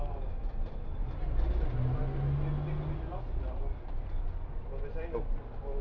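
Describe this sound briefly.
A double-decker bus in motion, heard from inside: a continuous low engine and road rumble.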